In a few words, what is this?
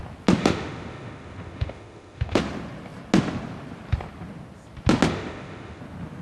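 fireworks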